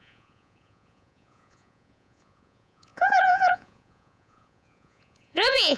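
A puppy playing with other dogs gives two short, high-pitched whining yelps: one about halfway through with a wavering pitch, and a louder one that rises and falls at the very end.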